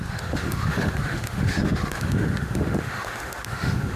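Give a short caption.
A large flock of geese honking continuously overhead, many calls overlapping into a steady chatter.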